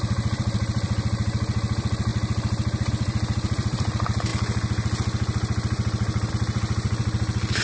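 An engine idling steadily, with an even, rapid throb.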